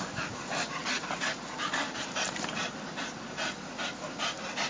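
Staffordshire bull terrier panting, faint, quick and even at about three or four breaths a second; the dog is out of breath from running and play.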